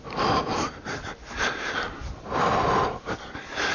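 A man breathing hard from exertion, with two stronger breaths about two seconds apart and fainter ones between.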